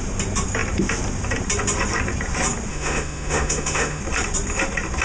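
Light, irregular clicks of a small screwdriver and a 3 mm screw being worked into a wooden pendulum pivot, over a steady low background hum.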